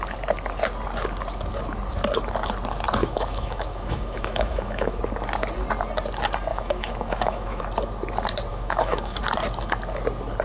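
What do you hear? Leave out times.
Golden retriever chewing a pig ear: irregular sharp crunches and cracks as its teeth work through the dried ear.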